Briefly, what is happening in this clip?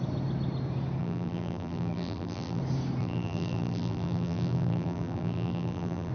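Birds chirping and calling, short whistles and trills coming and going, over a steady low hum.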